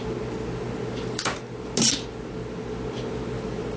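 Scissors snipping double-sided tape off its roll: two short sharp snips about half a second apart, the second slightly longer, over a faint steady hum.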